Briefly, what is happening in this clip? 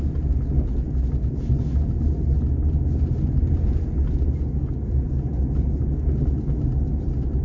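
A car driving: a steady low rumble of engine and road noise that barely changes over the whole stretch.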